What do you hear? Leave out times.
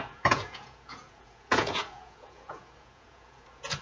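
Cardboard toy box being handled and opened by hand: scattered scrapes and taps of cardboard.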